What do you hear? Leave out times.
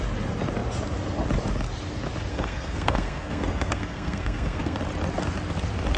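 Wind on the microphone and street noise while riding a bicycle, a steady low rumble with a few light clicks and rattles.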